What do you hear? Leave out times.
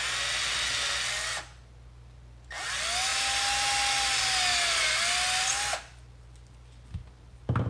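Milwaukee cordless drill boring a screw hole into a shotgun's wooden buttstock. There is a short blip of the trigger.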